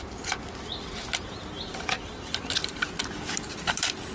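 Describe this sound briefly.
Small clicks and light rattles of survival-kit items being handled and packed back into a knife sheath's pouch by hand, irregular and sparse.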